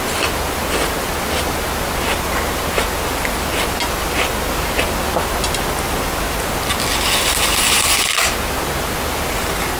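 Small clicks and taps of a tape roll and brown kraft paper handled close to a microphone, then a short burst of paper crinkling near the end, the loudest sound here.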